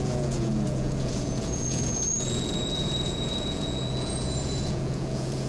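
Scania N230UD double-decker bus heard from the upper deck, its five-cylinder diesel engine running with a steady low hum while a falling whine fades as the bus slows. From about one and a half seconds in, a thin high-pitched brake squeal lasts a few seconds, and then the engine settles to a steady idle.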